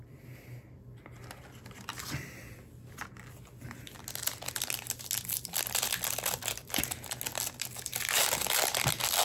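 Foil wrapper of a trading-card booster pack crinkling and tearing open, quiet at first, then a dense crackle from about four seconds in that is loudest near the end.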